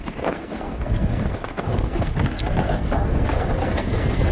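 Wind rumbling on the microphone while a mountain bike rides down a rocky trail, with scattered sharp clicks and rattles from the bike over the stones.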